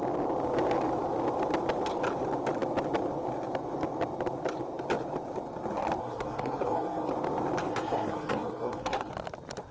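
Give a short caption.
Skateboard wheels rolling on concrete, a loud steady rumble broken by sharp clacks of the board.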